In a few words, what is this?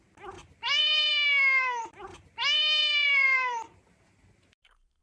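cat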